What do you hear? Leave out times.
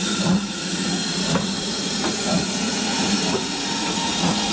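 BR Standard Class 4 2-6-0 steam locomotive hissing steadily as steam escapes from its cylinder drain cocks while it stands.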